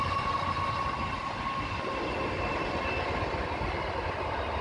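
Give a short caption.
Container freight train rolling across a steel girder railway bridge: a heavy, steady rumble and clatter of the wagons on the rails.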